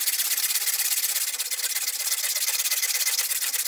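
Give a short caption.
Hand saws cutting through a wooden log with steady back-and-forth strokes.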